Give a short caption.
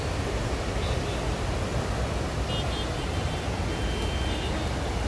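Steady rushing of the flooded Bagmati River's brown torrent pouring over rocks, a dense, even noise heavy in the low end.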